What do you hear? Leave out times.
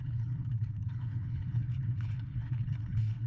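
Steady wind and tyre rumble from a mountain bike riding along a paved path, heard on a handlebar-mounted GoPro, with scattered rattling clicks from bumps.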